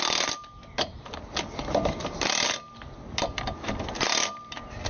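Ratchet wrench clicking in three short bursts about two seconds apart as the wheel bolts are run in on a car wheel hub, with scattered metal clicks between.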